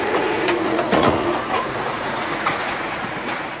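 Inside a city minibus standing at a stop: the engine runs steadily with a low hum, and short clicks and rattles come from the cabin, with one sharp clack about a second in.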